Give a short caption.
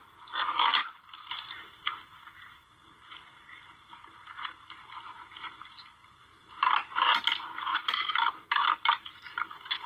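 Two white-tailed bucks jostling at a feeder trough.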